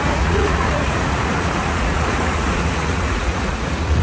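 Water from a tiered fountain pouring off the rim of its bowl in many streams and splashing into the basin below: a steady rushing splash.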